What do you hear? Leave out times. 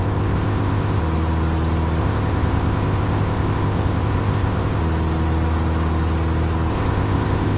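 Cessna 172's piston engine and propeller droning steadily in cruise flight, heard inside the cabin, with no change in pitch or level.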